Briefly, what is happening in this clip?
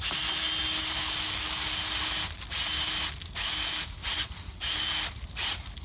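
Power drill spinning a dryer-vent cleaning brush on flexible extension rods inside the vent duct to clear out lint.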